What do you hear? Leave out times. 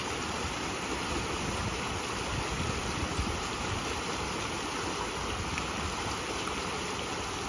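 Water rushing steadily down the stepped stone channel of a herring run and past a water wheel.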